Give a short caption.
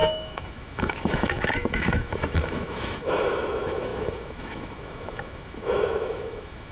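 BSA Ultra SE .22 PCP air rifle, moderated, firing one pellet.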